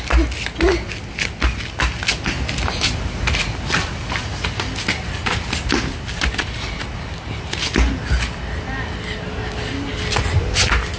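Rubber flip-flops slapping and scuffing on concrete pavement as a child hops through a hopscotch course: irregular sharp slaps with a few louder landings.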